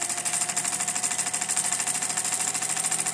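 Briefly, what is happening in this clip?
Bernina Favorit 540 sewing machine stitching zigzag through heavy tapestry fabric in three runs.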